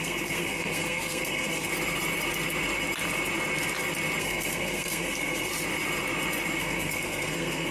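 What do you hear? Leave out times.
Handheld cordless sewing machine running with a steady motor hum, broken by a few sharp clicks.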